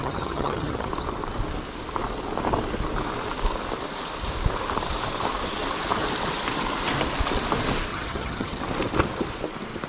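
Loaded mountain bike riding over a rough trail: tyres running on rocky ground with many small rattles and clicks, over a steady noise of wind on the microphone, and a short louder rush near the end.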